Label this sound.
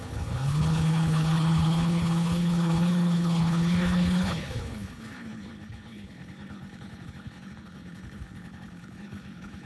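saw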